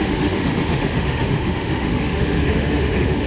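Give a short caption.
Steam locomotive 3801, a NSWGR 38 class 4-6-2 Pacific, running with its train.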